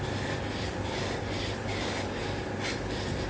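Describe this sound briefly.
A man breathing hard through push-ups.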